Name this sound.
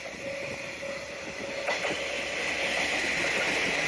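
diesel train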